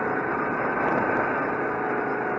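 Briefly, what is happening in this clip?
Go-kart's small engine running steadily under way, heard from on board, its pitch dipping and rising a little through the corners.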